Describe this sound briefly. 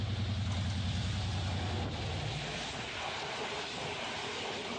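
Express passenger train hauled by a diesel locomotive approaching, its low rumble growing steadily louder.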